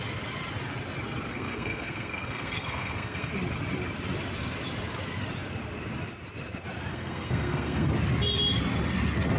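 Congested city traffic heard from a motorcycle: a steady low engine rumble of buses, cars and motorbikes idling and creeping in a jam. A short, loud, high-pitched toot sounds about five and a half seconds in, and the engine rumble grows louder near the end as the traffic moves.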